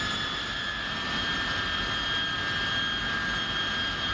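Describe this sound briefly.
Gloster Meteor's Rolls-Royce Derwent turbojets running on the ground, a steady roar with a high whine.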